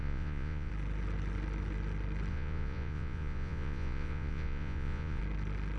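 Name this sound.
lawn mower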